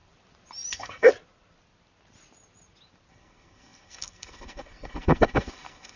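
A dog barks once, loudly, about a second in. Near the end comes a run of close rustles and clicks from a camouflage smock and leather cartridge belt being handled.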